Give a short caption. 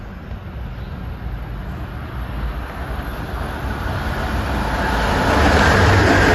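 A train passing at speed.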